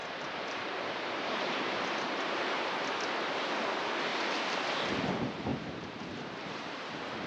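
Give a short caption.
Steady wind and sea surf breaking on a rocky shore.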